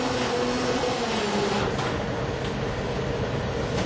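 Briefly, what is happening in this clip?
Countertop blender blending an iced coffee frappé with banana and milk.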